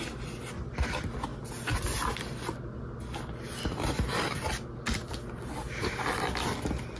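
A cardboard box and the plastic bag inside it being handled: scattered rustles, scrapes and light knocks.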